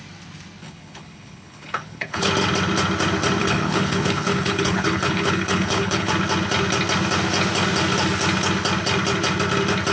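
Yamaha two-stroke motorcycle engine kick-started: a short knock about two seconds in, then it catches on the first kick and runs steadily with fast, even exhaust pulses. It is firing on a substitute RC-type CDI, running on the fuel left in the carburettor.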